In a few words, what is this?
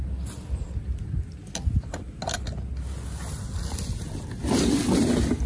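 wind noise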